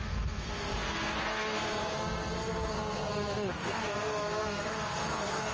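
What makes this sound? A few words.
drone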